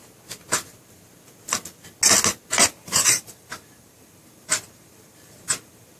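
A clock ticking steadily about once a second. About two seconds in, a short burst of rustling, the loudest sound, lasts about a second.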